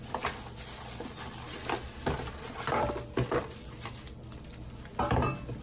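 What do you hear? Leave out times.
Plastic wrap and a thin plastic bag crinkling as they are pulled over a metal loaf pan of bread dough, with scattered knocks and clatters of the pan against the counter.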